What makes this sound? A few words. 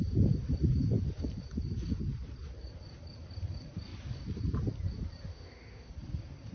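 wind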